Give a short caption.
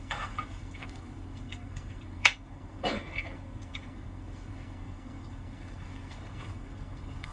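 Spaghetti tipped from a stainless steel colander into a cast-iron pot and tossed with vegetables using a utensil: scattered knocks and scrapes of utensil and colander against the pot.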